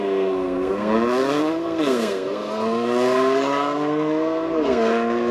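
BMW F30 330d's straight-six turbodiesel, with a stage 2 tune and a catless downpipe, accelerating hard. The engine note climbs steadily and drops twice, a little under two seconds in and again about four and a half seconds in, as the automatic gearbox upshifts.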